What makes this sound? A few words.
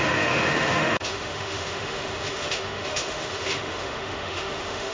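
toothbrush scrubbing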